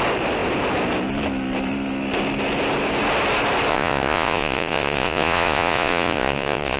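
KTM 350 EXC-F's single-cylinder four-stroke engine running hard under throttle, its pitch climbing a little about half a second in, with heavy wind noise on the helmet-mounted microphone.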